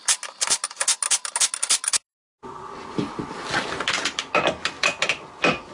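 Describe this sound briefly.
Hand tools and metal parts being worked on a Ford 8.8 rear differential carrier.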